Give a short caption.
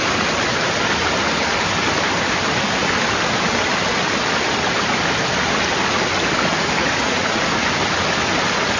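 Rushing water of a forest stream and waterfall, a steady even rush.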